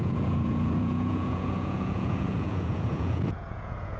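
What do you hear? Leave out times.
Moto Guzzi V85 TT's air-cooled transverse V-twin running on the road with wind noise.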